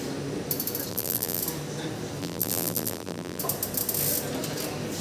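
Three short bursts of rapid ratchet-like mechanical clicking over a steady low hum.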